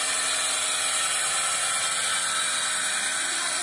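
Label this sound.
vacuum pump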